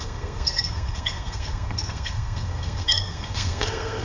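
Marker tip squeaking faintly on a glass lightboard while words are written: a quick series of short, high squeaks, with a low steady hum underneath.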